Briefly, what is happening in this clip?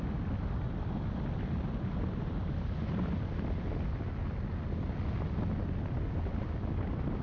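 Wind rushing over the microphone of a camera on a moving motorbike, loud and steady.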